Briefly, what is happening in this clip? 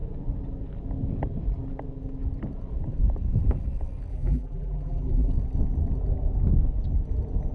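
Wind buffeting the microphone with a low rumble.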